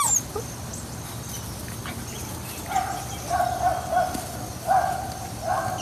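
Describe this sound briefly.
Eight-week-old standard poodle puppies making faint, short yips and whimpers as they wrestle in play.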